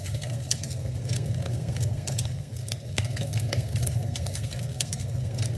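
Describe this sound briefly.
Wood fire crackling in a fireplace: frequent sharp, irregular pops and snaps over a steady low rumble of the burning logs.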